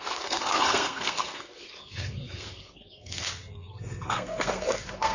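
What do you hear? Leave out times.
Plastic toy vehicles being handled: scattered clicks and knocks as they rattle and bump together.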